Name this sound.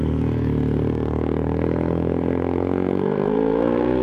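motorcycle engine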